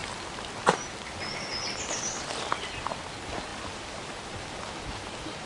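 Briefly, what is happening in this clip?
Footsteps of people walking on dry leaf litter on a forest floor, soft crunches and rustles.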